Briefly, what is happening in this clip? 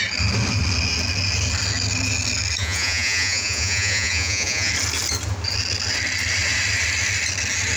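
A cage of cockatiels keeping up a steady, shrill chatter of squawks while feeding.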